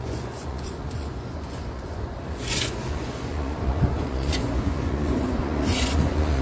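A steel pointing tool scraping lime mortar off a hawk and pressing it into brick joints: three short scrapes, about two and a half, four and five and a half seconds in, over a low steady rumble.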